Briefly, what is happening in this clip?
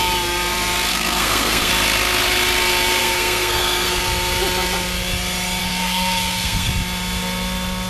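Large radio-controlled helicopter's engine and rotor blades running in flight, a steady mechanical note.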